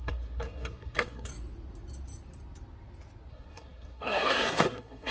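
Small electric motor of a radio-controlled Land Rover Defender scale truck whirring in two short bursts near the end, each rising in pitch, after a few light clicks and taps.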